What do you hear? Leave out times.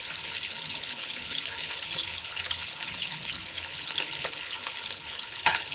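A whole marinated stuffed chicken sizzling loudly as it goes into hot coconut oil in a pan, the sizzle slowly dying down as it fries.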